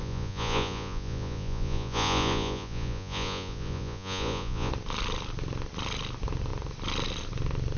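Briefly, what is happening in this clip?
Domestic cat purring continuously.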